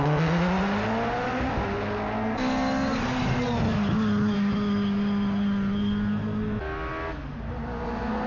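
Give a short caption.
Hill-climb racing car engines at high revs, pitch climbing under hard acceleration and dropping back at gear changes. The sound jumps abruptly a few times where different passes are cut together.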